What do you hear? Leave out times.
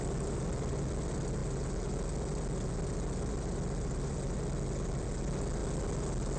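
Yak-52's nine-cylinder M-14P radial engine and propeller running steadily at a constant power setting in flight, heard loud from inside the closed cockpit.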